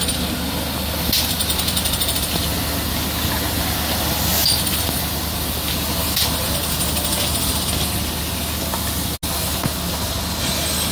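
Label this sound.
steam locomotive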